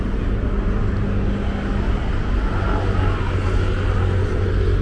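Road traffic: a steady low rumble of passing vehicles with a continuous engine hum.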